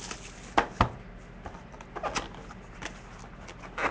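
A cardboard trading-card box being handled and opened: several sharp knocks and taps, the loudest about a second in and near the end.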